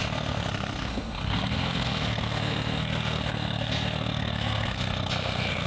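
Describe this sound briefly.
An engine running steadily with a low hum and a rough hiss, briefly dipping a few times.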